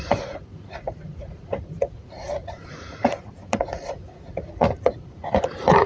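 Small screwdriver turning out a screw: faint, irregular clicks and light scrapes, with a quicker, louder run of clicks near the end.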